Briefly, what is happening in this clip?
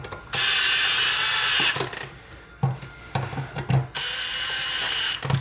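Milwaukee Fuel brushless cordless driver whining in several short runs as it drives a receptacle's mounting screws into the electrical box, with small clicks of handling between the runs.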